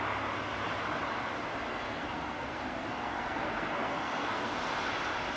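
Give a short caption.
BR Class 33 "Crompton" diesel locomotive running, its Sulzer eight-cylinder engine giving a steady drone.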